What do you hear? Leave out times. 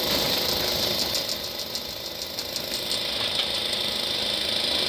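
Small train on a light forest railway running along the track.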